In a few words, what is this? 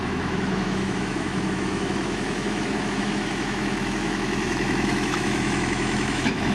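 diesel engine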